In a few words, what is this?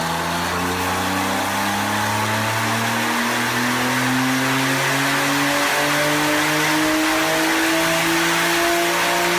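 car engine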